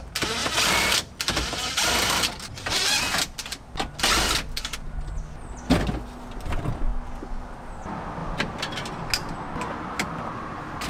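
Cordless drill-driver running in several short bursts of about a second each, backing out the factory radio's mounting screws, followed by scattered clicks and knocks of plastic and metal as the radio is worked loose and lifted out of the dash.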